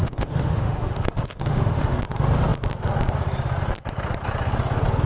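The rider's own motorcycle running at low speed, its engine a steady low rumble heard from a camera mounted on the bike, with a few brief dips in the sound.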